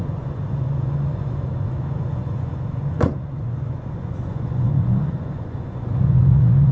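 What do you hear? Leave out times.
Low rumble that swells and fades several times, with a single sharp click late on.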